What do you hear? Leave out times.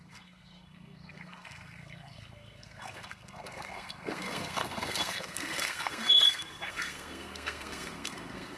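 Water trickling and splashing as a wet cast net is gathered up and lifted out of shallow water.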